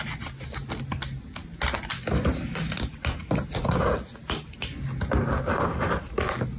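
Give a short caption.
Dry bar soap being shaved with a knife and crumbled between fingers, giving scattered sharp crackles and snaps.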